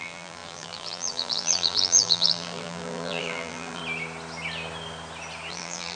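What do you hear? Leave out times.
Birds calling outdoors in quick chirps and short rapid runs.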